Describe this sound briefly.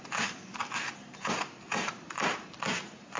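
Kitchen cutting.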